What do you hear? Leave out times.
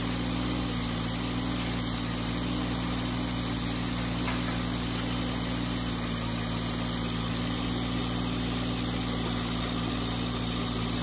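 Mini excavator's diesel engine running steadily while its arm lifts a steel fence panel.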